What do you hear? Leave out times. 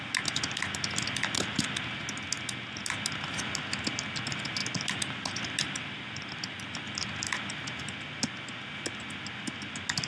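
Typing on a computer keyboard.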